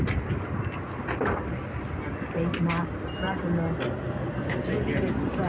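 City transit bus idling at a stop: a steady low engine hum, with scattered knocks and clicks as a passenger steps aboard.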